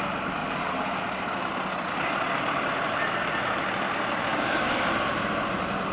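Mercedes-Benz fire engine's diesel engine running as the truck pulls away and drives past, loudest about four and a half seconds in, then easing off slightly.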